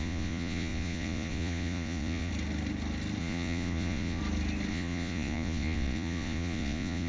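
A steady, low machine hum with a few held tones, unchanging throughout.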